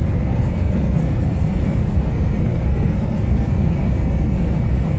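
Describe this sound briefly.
Steady low drone of engine and road noise inside the cab of a Scania R440 truck cruising along the highway.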